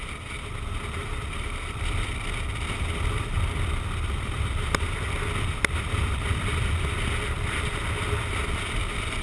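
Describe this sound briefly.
Wind rushing over the microphone of a camera mounted on a motorcycle riding at road speed, a steady rumble with the bike's engine and tyre noise underneath.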